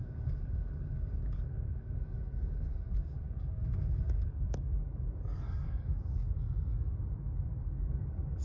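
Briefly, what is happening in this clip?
Steady low rumble of a car driving, heard from inside the cabin: road and engine noise.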